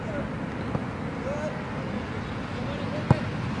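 A soccer ball being kicked: one sharp thump about three seconds in, over steady field ambience with faint distant voices calling.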